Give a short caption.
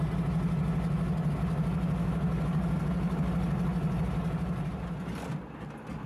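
De Havilland DHC-2 Beaver's Pratt & Whitney R-985 nine-cylinder radial engine being started: a whine rising in pitch as it cranks.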